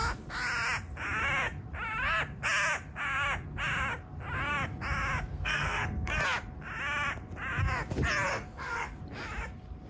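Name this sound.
magpie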